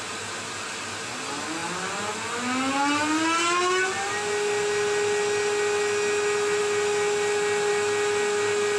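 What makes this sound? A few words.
CNC machine motor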